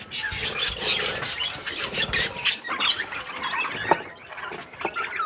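A flock of budgerigars chattering in their cages: many rapid, overlapping short chirps and squeaks.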